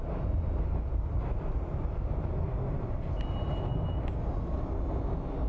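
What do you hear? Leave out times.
Washington Metro Orange Line railcar running at speed, heard from inside the car: a steady low rumble of wheels on rail.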